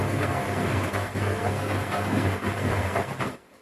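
Electrolux EWF10741 front-loading washing machine running, a steady low hum under an uneven mechanical noise, which cuts off suddenly about three and a half seconds in. A sudden stop mid-wash is the fault being checked: the machine shuts down a few minutes into the cycle.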